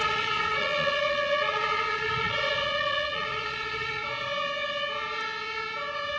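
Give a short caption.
German fire engine two-tone siren (Martinhorn) alternating steadily between a low and a high note.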